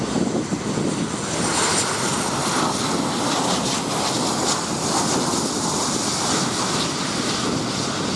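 Boeing 737-800's CFM56-7B turbofan engines on a landing approach as the airliner passes close by and flares over the runway. A steady jet rumble, with a high hiss that swells about a third of the way in as it goes past.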